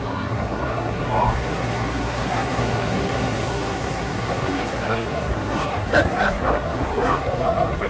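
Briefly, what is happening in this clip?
Ferrari 458 Spider's V8 running at low revs as it moves off in traffic.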